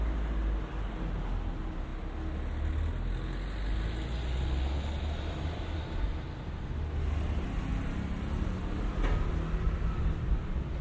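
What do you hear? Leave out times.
Outdoor town-street ambience.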